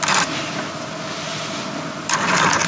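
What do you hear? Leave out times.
Long fingernails tapping rapidly on the clear plastic back of a glitter-filled hairbrush, in fast, dense clicks.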